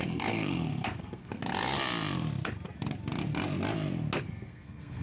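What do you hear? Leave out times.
Off-road vehicle engine revving up and down several times, with scattered sharp knocks.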